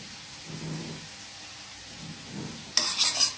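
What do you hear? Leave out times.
Kitchen prep sounds: a knife and utensils clicking, knocking and scraping against a wooden cutting board and dishes.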